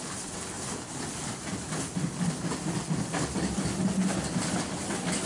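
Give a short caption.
Metal shopping trolley being pushed and rolling over a tiled supermarket floor.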